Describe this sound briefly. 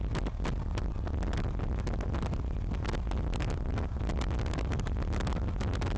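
A car travelling at speed, heard from inside: a steady, very loud rumble of engine, road and wind, crackling with distortion.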